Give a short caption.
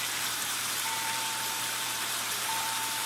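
Steady splashing and trickling of falling water in a garden pond. A thin, steady high tone comes and goes several times over it.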